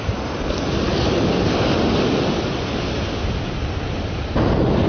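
Surf washing up and back on the beach around the angler's feet, with wind buffeting the microphone. A louder rush comes in suddenly about four and a half seconds in.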